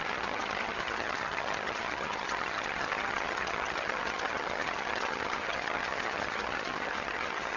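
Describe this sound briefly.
Live audience applauding steadily in a concert hall.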